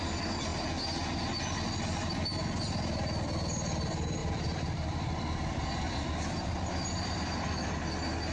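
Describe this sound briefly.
Shantui SD16F crawler dozer's diesel engine running steadily under load as it pushes rubble, with clanking and intermittent high-pitched squeals from its steel track undercarriage.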